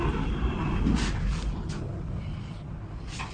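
Lift car travelling: a steady low hum and rumble, with a few short clicks.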